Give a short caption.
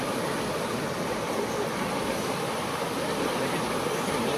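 Shallow mountain stream rushing steadily over rocks right at the microphone, a constant loud water noise, with faint voices of people in the background.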